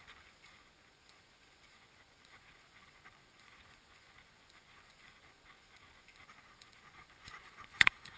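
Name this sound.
ambience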